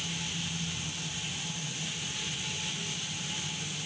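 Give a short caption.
IPX6 water-jet test chamber running: a jet from a 12.5 mm nozzle sprays onto a turntable and the glass walls with a steady hiss, over a steady low hum.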